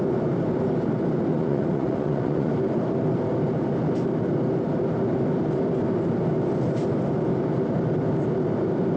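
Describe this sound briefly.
Steady cabin roar of an Airbus A330-200 in cruise, with its Rolls-Royce Trent 772B engines and the airflow over the fuselage, heard inside the passenger cabin from a window seat behind the wing.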